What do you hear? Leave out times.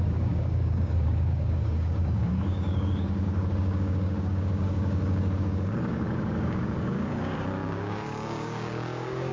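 A 1967 Chevrolet Chevelle and a 1967 Pontiac GTO drag racing. Both engines hold loud, steady revs at the starting line.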